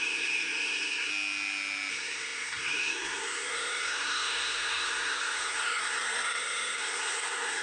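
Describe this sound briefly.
Small handheld rotary tool running with a grinding bit against a wooden locket piece, a steady high motor whine.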